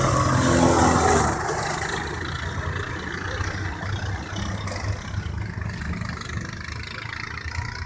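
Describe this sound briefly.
Racing go-kart engines buzzing as karts lap the circuit.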